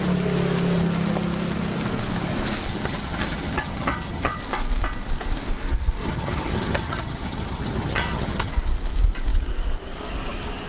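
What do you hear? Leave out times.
Mussel pancake batter (hoi tod) sizzling in hot oil on a wide flat griddle pan.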